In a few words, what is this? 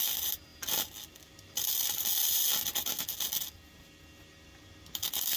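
MIG welder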